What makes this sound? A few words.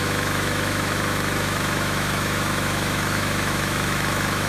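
lawn mower engine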